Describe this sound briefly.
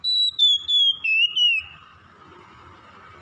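Oriental magpie-robin singing: two loud phrases of clear whistled notes, each a quick run of about five notes that steps slightly downward in pitch.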